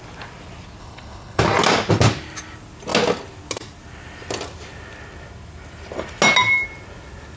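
Metal knocks and clinks from a TH350 clutch drum and its piston being handled as the piston is pulled out of the drum: a cluster of knocks about one and a half seconds in, a few lighter ones, then a sharp clank with a brief metallic ring about six seconds in.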